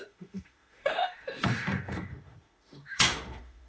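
Brief indistinct voice sounds, then a single loud, sharp clank from a black steel gate about three seconds in.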